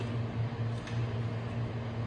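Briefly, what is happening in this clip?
Metal spoon and fork clinking and scraping against a dinner plate now and then, over a loud, steady low hum.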